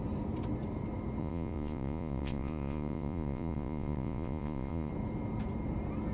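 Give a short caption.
Steady cabin noise of an Airbus A321neo in flight.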